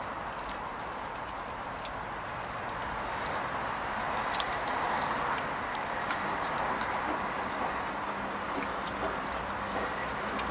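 Yellow Labrador puppy gnawing a raw chicken leg: scattered small crunches and clicks of teeth on meat and bone, with one sharper crack about five and a half seconds in, over a steady background hiss.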